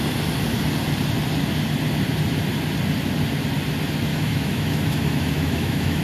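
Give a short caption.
Pickup truck engine idling, a steady low hum.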